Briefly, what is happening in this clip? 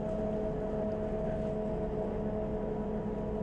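A 1997 Poma high-speed detachable quad chairlift terminal running: a steady mechanical whine of several held tones over a low hum. The uploader takes it for the lift running at full line speed, 1100 feet per minute.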